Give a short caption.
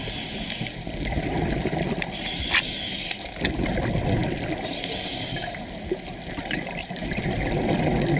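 Scuba diver breathing through a regulator, recorded underwater.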